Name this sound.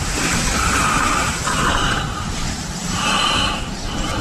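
breathing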